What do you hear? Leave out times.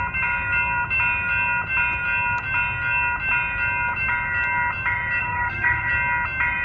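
Railroad grade-crossing warning bell ringing over and over at an even pace while the gates are down.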